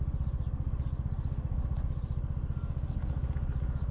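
Small scooter engine running steadily at low revs, with a fast, even pulse.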